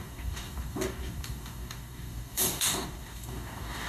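Handheld dog-training clicker pressed and released, two sharp clicks a fraction of a second apart about two and a half seconds in, marking the instant the puppy touches the treat by the flag. Before it, faint light ticks of a dog's claws on a hardwood floor.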